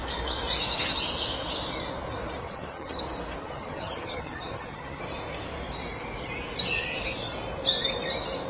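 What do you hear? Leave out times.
Small birds chirping and calling over and over in quick, high notes.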